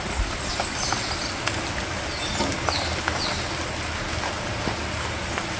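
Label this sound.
outdoor ambience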